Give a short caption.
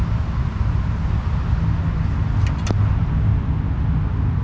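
Steady low rumble of distant road traffic.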